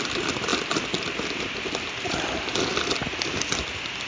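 Handling noise: cloth rubbing against the phone's microphone, a soft steady rustle with many small irregular crackles.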